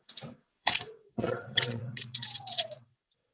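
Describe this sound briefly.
Irregular light clicks and taps, a few at a time.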